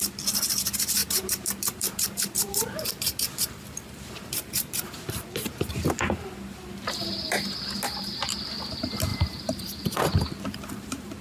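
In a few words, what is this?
hand tools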